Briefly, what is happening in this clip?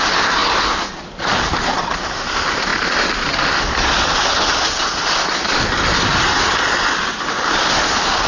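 Skis sliding and carving on packed snow, a continuous scraping hiss that swells and fades as the skier turns, mixed with wind rushing over the microphone.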